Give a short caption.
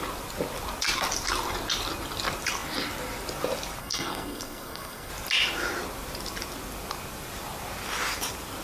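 Close-miked mouth sounds of a person eating handfuls of white rice with stew.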